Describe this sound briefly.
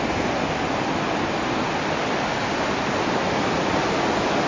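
Ocean surf breaking and washing onto the beach.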